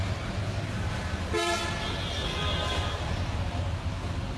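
A short, loud car horn toot about one and a half seconds in, with a fainter horn after it, over a steady low rumble of traffic.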